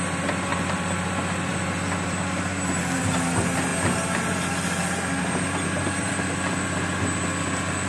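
Caterpillar 365C crawler excavator's 400 hp diesel engine running steadily under hydraulic work, a constant low hum as the boom and bucket move. A few light knocks come a little before the middle.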